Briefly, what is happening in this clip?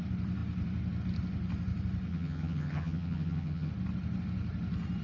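A road vehicle's engine idling, a steady low rumble with an even hum.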